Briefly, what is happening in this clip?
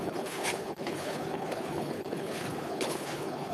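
Metal spatula scraping and tapping on the stainless-steel cold plate of a rolled ice cream machine as the ice cream is spread into a thin sheet: irregular sharp clicks and rasping strokes over a steady hum from the machine's refrigeration unit.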